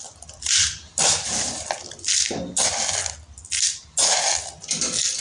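Bird seed rattling and scraping in a plastic feeder tray as it is emptied and refilled by hand, in a run of short scratchy bursts about once or twice a second.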